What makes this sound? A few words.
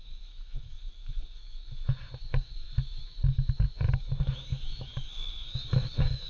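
drone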